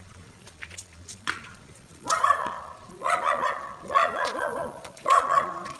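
A cat meowing four times in a row, each meow about half a second long and loud, roughly one a second.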